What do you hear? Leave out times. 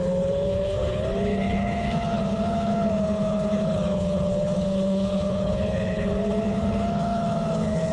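FPV quadcopter's electric motors and propellers whining steadily, several close tones whose pitch drifts gently up and down with the throttle, over a dense low buzz.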